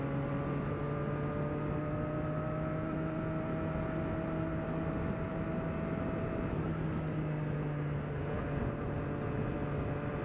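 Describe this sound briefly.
Motorcycle engine heard from the rider's seat, rising slowly in pitch as the bike accelerates.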